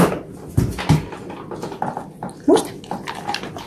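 German shepherds eating dry kibble from a hand: scattered crunching and chewing clicks, with a short rising whine from a dog about two and a half seconds in.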